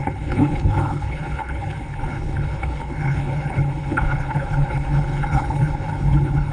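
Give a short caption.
Wind buffeting the microphone over the rush of water along a sailboat's hull as it sails under way, a steady low rumble.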